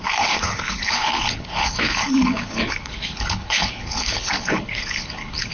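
Wet squelches and pats of a hand rubbing spice paste into whole fish in a steel bowl, coming irregularly, many times a second at moments and with short gaps between.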